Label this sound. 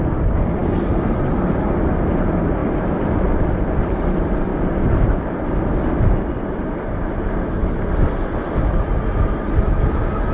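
e-bike riding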